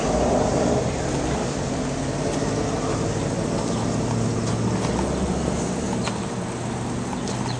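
Car engine and road noise heard from inside a slowly moving car: a steady low drone with a constant hum.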